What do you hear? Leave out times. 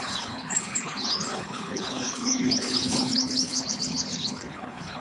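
Wild birds chirping on and off.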